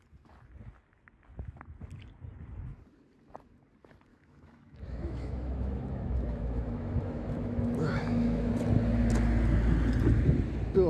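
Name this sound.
footsteps, vehicle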